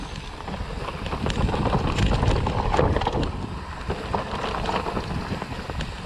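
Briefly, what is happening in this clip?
Wind buffeting the microphone of a camera on a mountain bike riding fast down a dirt forest trail, over a steady low rumble of tyres on the dirt and frequent small knocks and rattles from the bike over roots and bumps.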